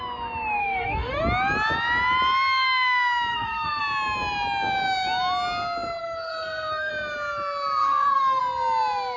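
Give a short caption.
Fire engine on an emergency run.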